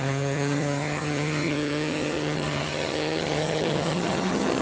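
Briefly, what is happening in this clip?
Turbocharged Mazda 13B two-rotor rotary engine in a Toyota Starlet on a hub dyno. It runs steadily.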